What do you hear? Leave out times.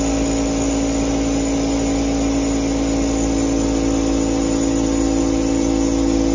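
Steady machine hum with several low, constant tones.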